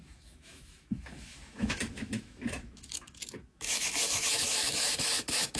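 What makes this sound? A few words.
brush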